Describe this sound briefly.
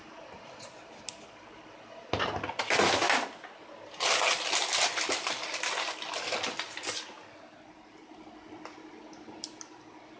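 Sharp clicks.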